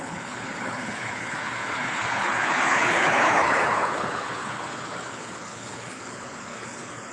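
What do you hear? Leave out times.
A vehicle passing by.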